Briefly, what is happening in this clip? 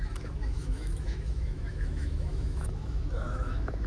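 Busy outdoor car-show ambience: a steady, loud low rumble with background crowd chatter and occasional small clicks.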